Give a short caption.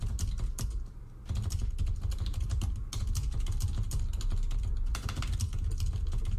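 Fast typing on a computer keyboard: a rapid, continuous stream of key clicks.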